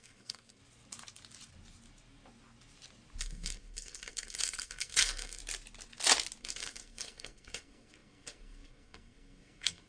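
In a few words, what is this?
card pack wrapper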